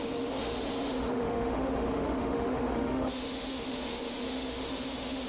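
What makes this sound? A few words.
spray gun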